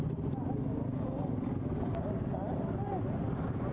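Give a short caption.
Motorcycle engine idling steadily close to the microphone, a low even rumble, with faint voices of other people in the background.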